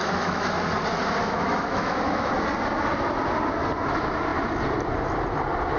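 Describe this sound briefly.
Boeing 747-8 freighter's four GE GEnx-2B turbofans at takeoff thrust as it lifts off and climbs out.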